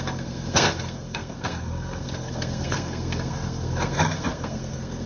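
Diesel engines of a JCB 3DX backhoe loader and a tractor running steadily while rocks are loaded into a steel tractor trolley, with sharp clunks of stone hitting the trolley bed, once about a second in, again past four seconds and once more near the end.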